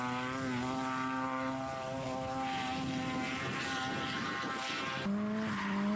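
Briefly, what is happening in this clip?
Drift cars sliding under power: engines held high in the revs, their pitch rising and falling as the drivers modulate the throttle, over the noise of spinning, skidding tyres.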